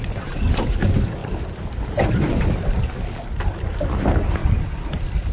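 Strong wind buffeting the microphone: a heavy, uneven low rumble.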